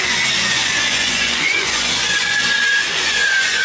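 Festool plunge-cut track saw running along its guide rail, ripping sapele into strips: a steady motor whine under load that wavers slightly in pitch.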